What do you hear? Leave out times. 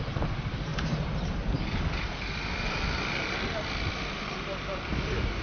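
Street sounds in a cobbled lane.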